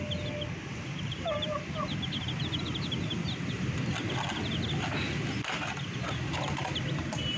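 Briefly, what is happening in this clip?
Domestic chicks peeping in quick series of short high chirps, with a few lower clucks.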